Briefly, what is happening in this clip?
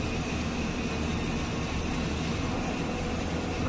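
Tata Hitachi crawler excavator's diesel engine running steadily under working load as the machine digs, swings and loads rock.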